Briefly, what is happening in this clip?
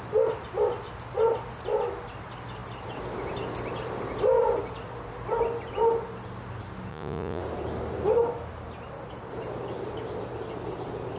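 A dog barking: about ten short barks, mostly in pairs and threes, over a steady background rumble.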